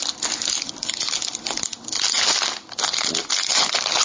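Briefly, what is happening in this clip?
Foil wrapper of a trading card pack being torn open and crinkled by hand.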